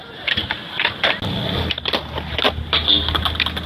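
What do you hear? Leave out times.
Skateboards on concrete: wheels rolling with a steady low rumble in two long stretches, and many sharp clacks as boards strike the ground on pops and landings.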